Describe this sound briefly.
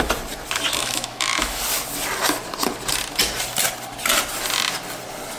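Unboxing handling noises: a cardboard box and plastic packaging rustling and scraping, with irregular clicks and light clatters as a CPU cooler's heatsink is lifted out and handled. It is busiest in bursts.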